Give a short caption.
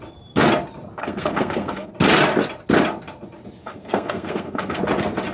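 Metal clanks and knocks from parts being worked onto the rear axle of a riding lawn mower.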